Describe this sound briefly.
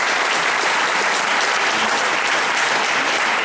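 Audience applauding, a steady spell of many hands clapping.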